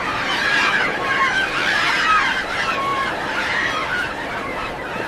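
A flock of seagulls calling, many overlapping short squawks and cries.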